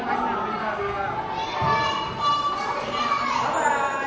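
Indistinct talk and chatter from adults and a young child, with one low thump about two seconds in.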